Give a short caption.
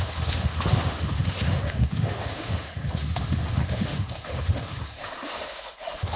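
Shallow river water splashing and sloshing as a person wades and gropes along the bottom by hand for fish.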